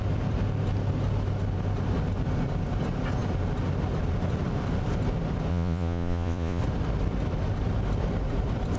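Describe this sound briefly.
Steady road noise inside a moving car: engine and tyres rumbling on a snowy, slushy road.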